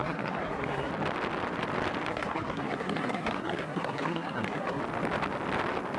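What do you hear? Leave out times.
Wind rushing over the action camera's microphone on a moving bicycle: a steady rushing noise with irregular buffeting.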